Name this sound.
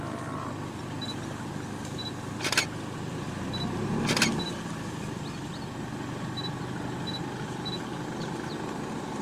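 buffalo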